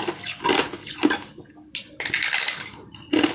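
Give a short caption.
Ice being bitten and chewed.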